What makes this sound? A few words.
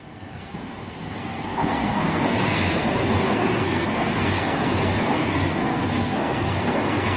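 train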